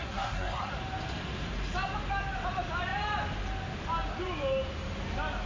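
A man preaching loudly on a busy street, heard over a steady low rumble of traffic and street noise.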